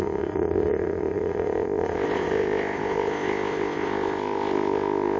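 Small 110cc engine running under steady throttle while riding, its note wavering slightly up and down in pitch.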